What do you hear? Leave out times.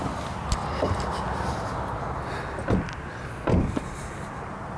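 A car door being handled.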